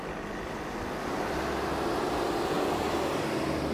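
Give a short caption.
Ford Transit tipper truck driving toward and past close by.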